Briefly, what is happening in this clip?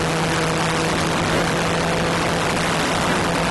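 Brushless electric motor and propeller of an RC Super Cub running at a steady high pitch, heard from the plane's onboard camera under a dense rush of wind noise.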